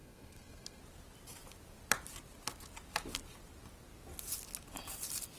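Fingers picking and scratching at packing tape on a cardboard box: a few sharp ticks in the middle, then scratchy rustling near the end as the tape starts to lift.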